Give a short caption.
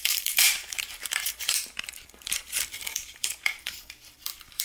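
Crackling and tearing of a fried, hot-Cheeto-crusted lobster tail pulled apart by hand to get the meat out of the shell.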